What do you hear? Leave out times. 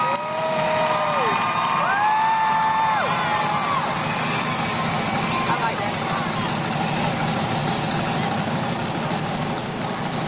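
Monster truck engine running and revving in an arena, under steady crowd noise.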